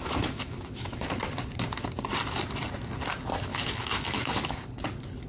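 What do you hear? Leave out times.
Trading card packs being opened by hand: wrappers crinkling and tearing in a quick run of crackles and rips, with cards handled.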